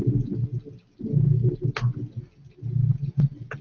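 A man's low, halting laughter coming in several bursts, with a few sharp clicks about two seconds in and again near three and a half seconds.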